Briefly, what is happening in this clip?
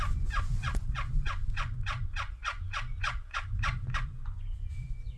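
Wild turkeys calling.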